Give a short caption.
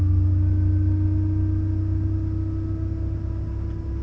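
Embraer ERJ-135's Rolls-Royce AE 3007 turbofan spooling up during engine start, heard inside the cabin.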